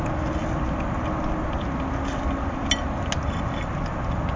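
Hedgehogs eating from a dish: a few faint sharp chewing clicks, about three of them, over a steady low rumble of background noise.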